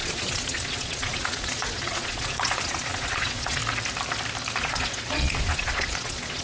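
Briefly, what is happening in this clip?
Breaded shrimp deep-frying in hot oil in a frying pan: a steady crackling sizzle.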